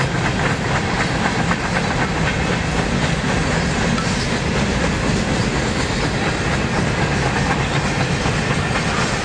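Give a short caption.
Steel wheels of freight cars, boxcars and centerbeam flatcars, rolling steadily past: a continuous loud rumble with rapid clicking over the rail joints.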